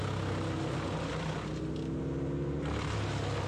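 Bandit wood chipper chewing up leafy brush fed in by an excavator grapple, a loud rushing, crackling shredding over the steady running of diesel engines. The chipping eases for about a second two seconds in, then picks up again as more branches are drawn in.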